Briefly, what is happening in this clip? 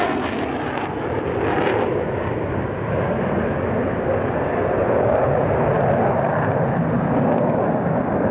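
A pair of F-4 Phantom II fighters, with J79 turbojet engines, roar low overhead.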